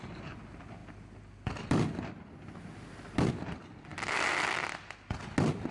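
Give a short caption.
Fireworks display.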